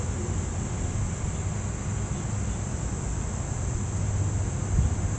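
Steady, high-pitched insect chorus: a continuous shrill drone that holds unchanged throughout.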